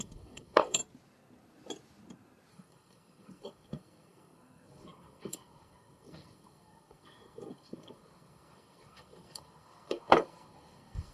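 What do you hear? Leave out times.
Steel parts of a small bench vise being handled and fitted together by hand, the spring-wrapped lead screw going into the movable jaw: scattered metallic clicks and clinks.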